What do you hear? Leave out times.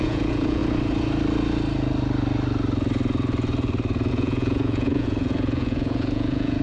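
Four-stroke single-cylinder dirt bike engine running under throttle while being ridden, its revs rising and falling repeatedly.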